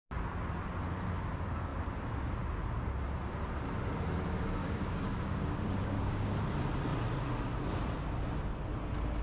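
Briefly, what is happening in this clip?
Steady low rumble of a car at low speed or idle at a parking-garage roller-shutter entrance.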